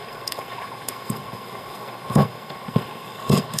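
Handling noise from a folded paper photo block being worked by hand on a table: faint paper rustle with one sharp light knock about two and a half seconds in and a few softer ticks near the end.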